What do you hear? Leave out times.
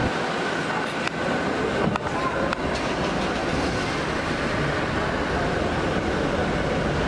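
Steady vehicle and traffic noise around a car.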